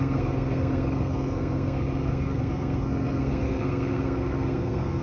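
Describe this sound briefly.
Cessna 210's six-cylinder piston engine and propeller at full takeoff power, heard from inside the cockpit.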